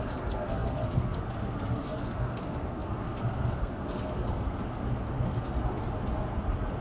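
Steady road noise inside a moving vehicle's cabin: a low rumble of tyres and engine, with scattered light ticks.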